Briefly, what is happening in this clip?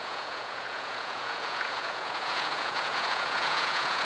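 Steady rush of airflow buffeting the microphone of a wing-mounted camera on a tandem hang glider in flight.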